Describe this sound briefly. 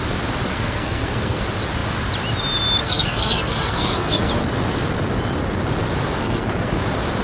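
Wind buffeting an outdoor microphone, a steady rushing noise.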